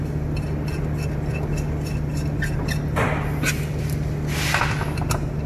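Light metal clicks and clinks of a socket and turbocharger housing being handled on a steel workbench, with a short scrape about three seconds in and another brief one near five seconds, over a steady low hum.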